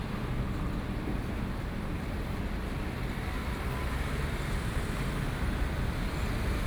Beitou, Taipei City - Next to the park
in the niu-rou-mian shop, Next to the park, Traffic Sound, Binaural recordings, Zoom H4n + Soundman OKM II